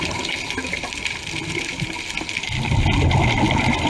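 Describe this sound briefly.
Scuba diver breathing through a regulator underwater.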